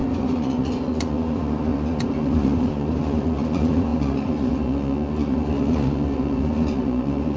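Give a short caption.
Iveco Cursor 8 natural-gas engine of an Irisbus Citelis 18 articulated bus idling steadily with a constant hum.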